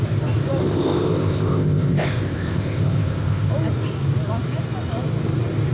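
Speedway motorcycles' 500 cc single-cylinder engines running steadily at the start gate, with a voice talking over them.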